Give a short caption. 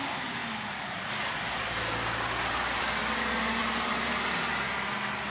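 Heavy truck running nearby.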